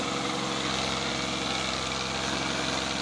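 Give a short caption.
Tractor's diesel engine running steadily under load, pulling a trolley piled high with sugarcane.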